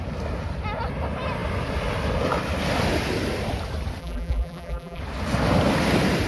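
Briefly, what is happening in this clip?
Small waves washing up on a sandy beach, with wind buffeting the microphone.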